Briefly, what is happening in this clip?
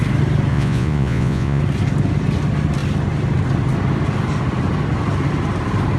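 A motor vehicle's engine running steadily with a low, even hum.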